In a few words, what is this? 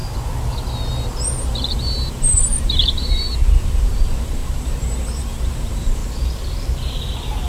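bird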